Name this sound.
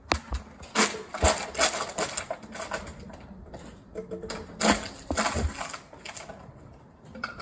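handling noise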